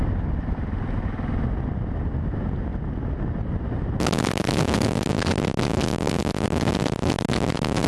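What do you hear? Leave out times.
Motorcycle being ridden, engine running under a steady rush of wind and road noise on the bike-mounted camera microphone.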